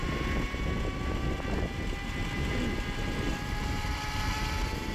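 Zero MX electric motorcycle's motor and chain drive whining under power while riding, several high tones rising slowly in pitch together as the bike gathers speed. Heavy wind rumble on the microphone runs underneath.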